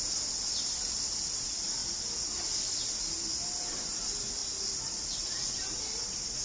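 Steady high-pitched drone of a summer cicada chorus, unbroken throughout.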